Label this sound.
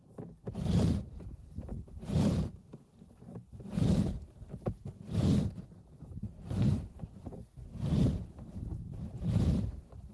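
sewer camera push rod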